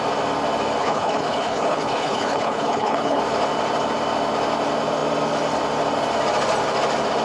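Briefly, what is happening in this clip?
Tractor engine running steadily under load, driving a Kobashi rotary tiller that churns through the soil, a constant dense mechanical drone with low engine tones that swell and fade now and then.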